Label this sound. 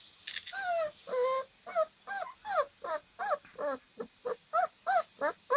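puppy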